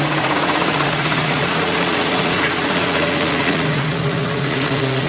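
Homemade ultralight helicopter's engine and main rotor running at hovering power just above the ground: a loud, steady drone whose engine note shifts slightly lower about three and a half seconds in.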